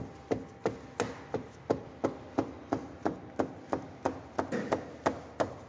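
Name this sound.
dough docking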